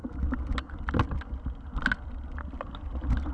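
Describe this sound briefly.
Mountain bike being ridden over a rough, rutted dirt trail. A constant low rumble of wind and trail noise sits on the camera's microphone, with frequent sharp rattles and knocks as the bike and camera jolt over bumps.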